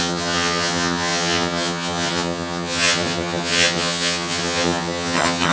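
Wrapping paper rustling and crinkling as it is folded and gathered around a bouquet by hand, an irregular rustle with a few sharper crinkles about two and a half and three and a half seconds in and again near the end.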